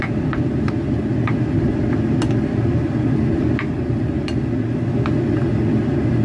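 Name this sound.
spatula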